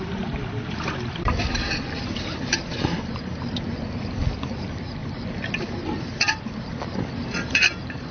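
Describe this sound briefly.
Water splashing and trickling.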